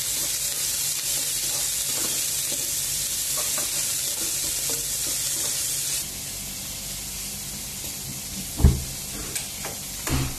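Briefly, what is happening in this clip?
Diced fatty meat sizzling in hot oil in a non-stick wok, starting abruptly as it is tipped in onto fried garlic, and stirred with a wooden spatula.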